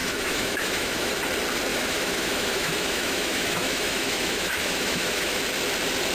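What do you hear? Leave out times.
Shower running: a steady spray of water hitting the floor of a shower stall. A few short splashes and knocks stand out as a dog jumps and snaps at the stream.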